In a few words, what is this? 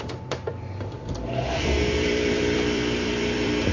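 juicer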